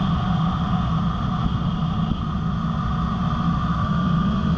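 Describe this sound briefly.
Dirt bike engine running at a steady cruising speed, with no revving up or down.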